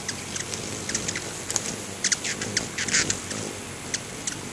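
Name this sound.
hummingbird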